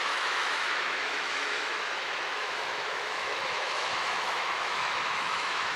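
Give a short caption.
Long intermodal freight train rolling along the line: a steady rushing of its wagons' wheels on the rails.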